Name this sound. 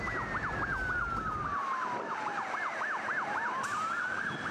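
siren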